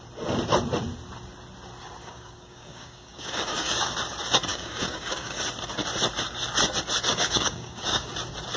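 A cloth wiping and rubbing over a steel chassis to clean up cutting oil and drilling debris around a freshly drilled hole. It is a quick, scratchy swishing that starts about three seconds in, after a brief rustle near one second.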